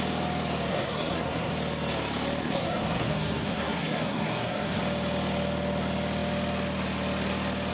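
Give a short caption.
Small garden tractor's engine running steadily while it pushes snow with a front plow blade, with a whine that wavers slightly in pitch.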